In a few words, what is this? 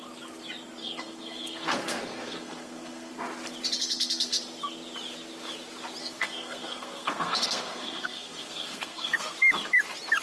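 puppy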